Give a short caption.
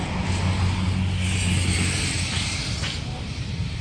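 An SUV driving off close by: a steady low engine rumble.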